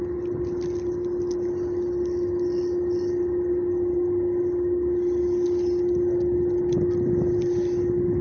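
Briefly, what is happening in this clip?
A steady mechanical hum holding one pitch throughout, with irregular rustling and handling noise over it.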